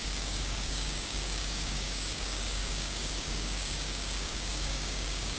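Steady static hiss with a low hum beneath it that drops out briefly about once a second.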